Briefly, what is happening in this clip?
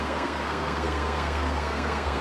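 Shallow mountain stream running over rocks and riffles: a steady rush of water with a low rumble beneath it.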